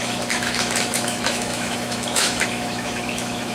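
Toy package being handled and opened: light crinkles and rustles, with one louder crackle a little over halfway through, over a steady background hiss and hum.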